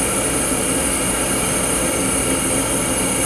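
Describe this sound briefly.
Steady rushing hiss of a flame atomic absorption spectrometer's air–acetylene burner and nebulizer running.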